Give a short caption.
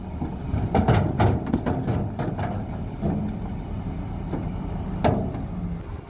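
Heavy diesel construction machinery working.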